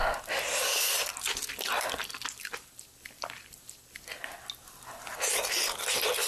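Close-miked eating of malatang hot pot: wet chewing and mouth clicks as noodles and broth are taken in. Louder at the start and again in the last second and a half, quieter in between.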